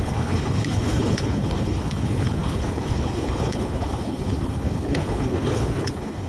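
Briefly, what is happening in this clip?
Sea breeze buffeting the microphone in a steady low rumble, with a few sharp clicks scattered through it.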